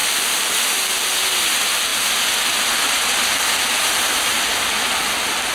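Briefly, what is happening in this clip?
Chillies, green leaves and ground spices sizzling as they fry in hot oil in a large metal wok, a steady hiss. It drops out abruptly for an instant a few times.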